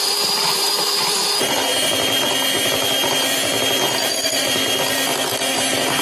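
Breville electric hand mixer running on its lowest speed, beaters whipping cold whipping cream towards soft peaks in a glass bowl: a faint steady motor whine whose pitch shifts a little under one and a half seconds in.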